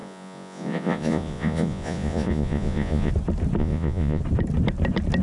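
Fishing reel being cranked fast while fighting a hooked bass from a kayak: a dense run of quick ticks over a low rumble, starting about half a second in.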